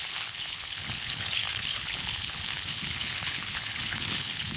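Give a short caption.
Whole chicken sizzling on a hot metal tray over a wood fire, a steady hiss of fat and juices with many small pops.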